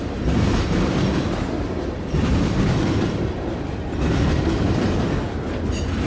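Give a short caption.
Freight cars of a mixed manifest train rolling past close by.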